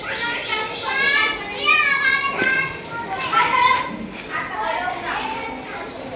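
Children's voices chattering and calling out, high-pitched and continuous.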